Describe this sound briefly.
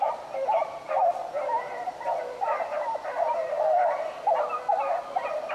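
A pack of rabbit dogs baying while they run a rabbit, giving many quick, overlapping barks and bawls without a break.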